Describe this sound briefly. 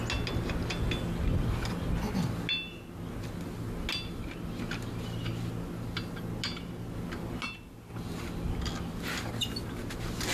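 Socket wrench and lug nuts on a steel wheel clinking as the nuts are worked off.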